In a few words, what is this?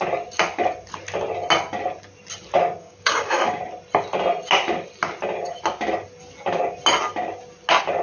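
spoon stirring pot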